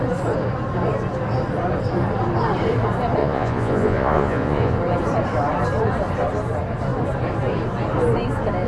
Brasília, DF, Brasil - 6º Encontro Arteduca
Encontro acadêmico do Arteduca/UnB